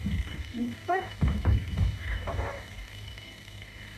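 A woman's voice giving a short command to a dog about a second in, followed by a few soft low sounds, then quiet room tone.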